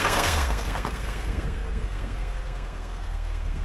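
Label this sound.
car engine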